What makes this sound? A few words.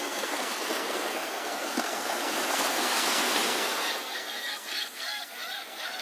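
ocean waves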